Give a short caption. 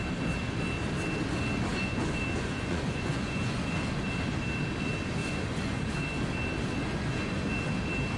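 Empty coal cars of a BNSF coal train rolling steadily past: a continuous rumble of steel wheels on rail, with a thin high whine over it.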